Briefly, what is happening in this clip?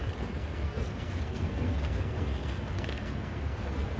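Loaded covered hopper cars of a freight train rolling past, their steel wheels clicking over the rail joints over a steady rumble.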